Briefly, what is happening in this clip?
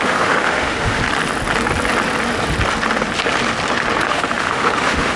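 Mountain bike tyres crunching and crackling over a loose gravel trail surface, with a steady patter of small clicks and rattles from the stones and the bike.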